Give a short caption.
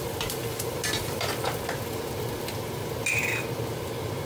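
Shiitake mushrooms and sliced onion sizzling in a frying pan while wooden spatulas stir them, tapping and scraping the pan in scattered clicks over a steady low hum.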